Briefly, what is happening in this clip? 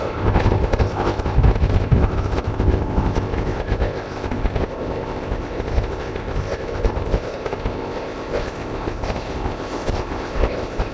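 Hitachi Zaxis 210LCH excavator working under load: a steady diesel rumble with a whine that comes and goes as it digs and swings.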